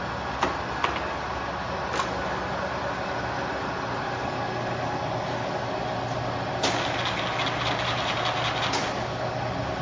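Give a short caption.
1992 Kingston HRC24100 heavy-duty gap-bed engine lathe running: a steady low hum from the motor and headstock gearing.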